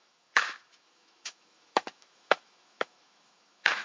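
Hults Bruk Almike hatchet and a stick of firewood held together and struck down onto a wooden chopping stump: a series of sharp wooden knocks about every half second, the heaviest about half a second in and near the end. Each strike drives the hatchet head into the end of the stick along the grain to split it.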